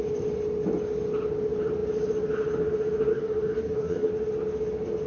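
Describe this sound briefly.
Inside a moving electric passenger train: a steady running rumble with a constant humming tone, unchanged throughout.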